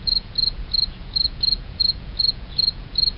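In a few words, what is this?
chirping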